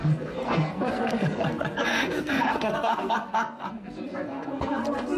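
People talking and laughing together.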